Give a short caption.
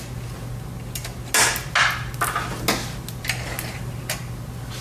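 Scattered metal clicks and clinks of a socket wrench and extension working the serpentine belt tensioner's bolt loose.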